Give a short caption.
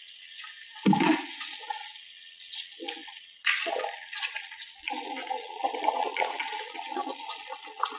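Pot of salted water at a rolling boil, bubbling and hissing, with spaghetti stirred in it by metal tongs that click against the steel pot.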